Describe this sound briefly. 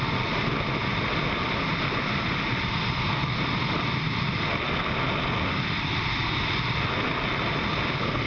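Freefall wind rushing over a GoPro camera's microphone during a skydive: a loud, steady rush with no break.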